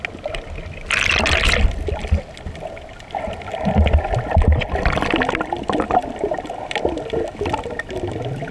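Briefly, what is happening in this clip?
Muffled underwater sound picked up by a submerged camera: water gurgling and moving, with a few sudden louder rushes and some low knocks.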